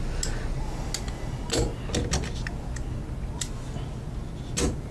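Irregular sharp clicks and light metallic clinks of one-ounce silver bullion rounds being handled on a counter mat, about seven in all, two of them louder: one a little under two seconds in and one near the end.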